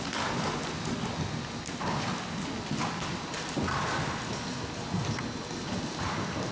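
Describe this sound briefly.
Horse cantering on a dirt arena footing: hoofbeats in an uneven rhythm, a few landing louder than the rest.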